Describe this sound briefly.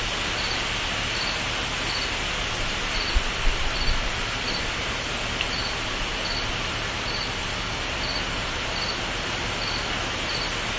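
Insect chorus.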